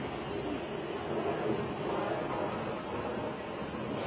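Steady roar of a burning bus's flames, an even rushing noise that holds constant throughout.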